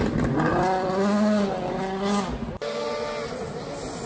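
A World Rally Car's turbocharged four-cylinder engine revs hard through gear changes as the car speeds away, its pitch rising and falling. The sound cuts off abruptly about three seconds in, and a second rally car's engine is then heard faintly, growing louder as it approaches.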